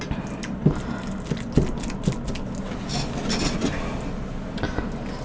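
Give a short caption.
Silicone spatula stirring and scooping rice in a wide stainless-steel plate: soft clicks, taps and wet food sounds.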